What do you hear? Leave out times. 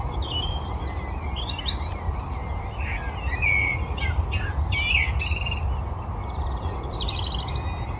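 Wild songbirds chirping and singing.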